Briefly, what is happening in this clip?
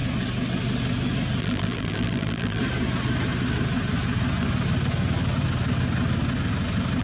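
Steady background engine noise from motor vehicles.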